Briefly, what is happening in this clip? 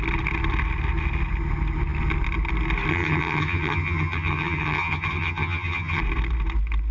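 ATV engine running steadily while riding along a dirt trail, heard on board the machine, with no sharp revving.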